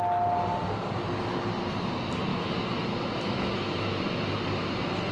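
Two-tone door chime of an MTR M-Train, a higher and a lower tone overlapping, for about the first second, then the steady hum and hiss of the train standing at an underground platform.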